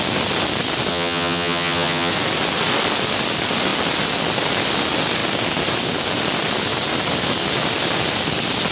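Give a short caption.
Steam cleaner's nozzle jetting hot steam: a loud, steady, high hiss.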